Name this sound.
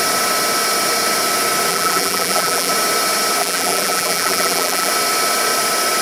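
milling machine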